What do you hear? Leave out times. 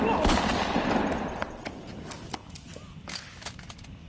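Gunfire.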